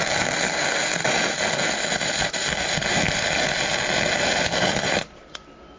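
MIG welder arc crackling steadily as a nut is welded onto a snapped exhaust stud, with the welder's heat setting turned up. The arc cuts off suddenly about five seconds in.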